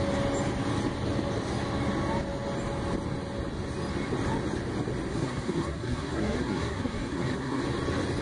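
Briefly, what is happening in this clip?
Freight train of covered hopper cars rolling past, its steel wheels running on the rails in a steady rumble and clatter, with a thin ringing tone from the wheels and rails that comes and goes.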